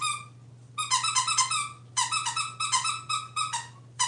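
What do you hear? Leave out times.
Squeaker inside a plush squirrel dog toy squeezed rapidly by hand, giving four quick runs of high, pitched squeaks.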